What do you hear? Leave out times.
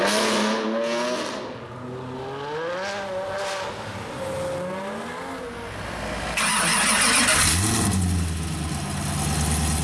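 Several high-performance car engines in turn, revved hard and accelerating, the engine pitch repeatedly rising and falling, with one long rising pull through the revs late on.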